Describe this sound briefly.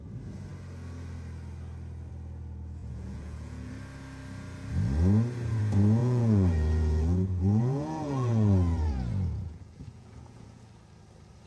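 Peugeot 106 hatchback's petrol engine revved hard again and again, each rev rising and falling back, as the car tries to climb out of a muddy ditch.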